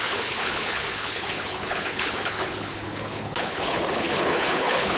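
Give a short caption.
Demolition excavator breaking up a concrete building: continuous loud clatter and crackle of concrete breaking and rubble falling, with a few heavier crashes, over the steady low drone of the machine's engine.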